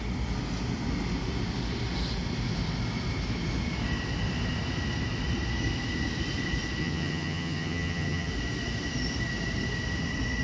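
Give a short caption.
Long Island Rail Road M7 electric multiple-unit train running on the tracks, a continuous rumble under a high two-note whine.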